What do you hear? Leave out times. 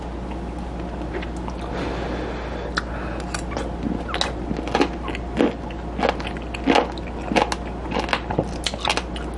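Close-miked sticky clicks and crackles of saucy braised monkfish and bean sprouts (agujjim) being worked and lifted with metal chopsticks.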